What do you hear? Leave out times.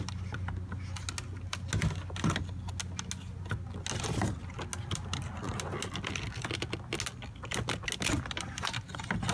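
Scattered plastic clicks, snaps and rattles as a car's power window master switch panel is prised out of the door armrest trim and its wiring connector is handled and unplugged. A low steady hum runs underneath.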